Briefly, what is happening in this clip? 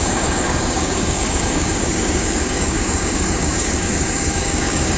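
KAI CC 203 diesel-electric locomotive running steadily at low speed, its engine sound growing louder as it draws close.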